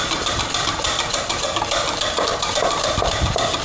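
Wire whisk beating butter in a stainless steel mixing bowl: rapid, even clicking at about six strokes a second, with short ringing tones from the metal bowl from about halfway on.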